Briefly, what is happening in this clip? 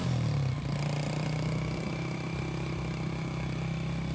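Motorcycle engine running while being ridden, its pitch climbing as it accelerates and falling as the throttle is eased off.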